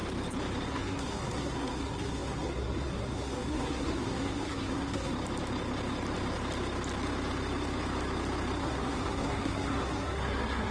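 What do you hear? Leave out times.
Heavy vehicle engine running steadily at a low, even drone.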